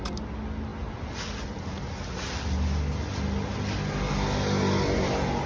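A motor vehicle's engine running close by, growing louder in the middle and easing off near the end, over the crinkling of plastic rubbish bags being handled.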